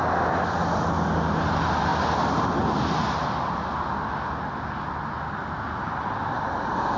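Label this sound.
traffic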